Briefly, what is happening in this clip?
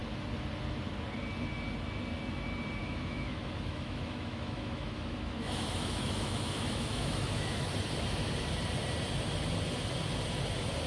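Twin-head conveyor-bed laser cutting machine running while cutting fabric: a steady droning machine hum with a constant low tone.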